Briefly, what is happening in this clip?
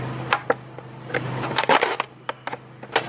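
Box-cutter blade cutting through a thin plastic drink bottle, the plastic crackling and cracking in a long run of sharp clicks as it is sliced and bent.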